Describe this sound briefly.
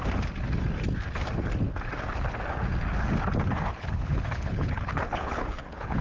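Mountain bike riding fast down a rough, loose trail: tyres crunching and skidding over dirt and stones, with the bike knocking and rattling over bumps and wind rushing over the microphone.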